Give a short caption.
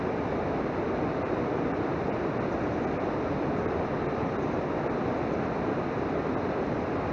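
A steady rushing noise without a break, the even hiss of wind and moving water around the boat, with no distinct event standing out.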